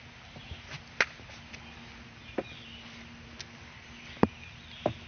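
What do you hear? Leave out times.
About five sharp slaps and knocks at irregular intervals from hand strikes and footwork in a slow empty-hand Kali drill on a wooden deck.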